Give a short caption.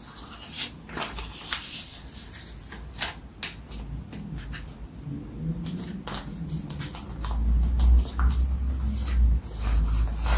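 Paper rustling and crinkling as a sheet is folded and creased by hand, in faint scattered short crackles.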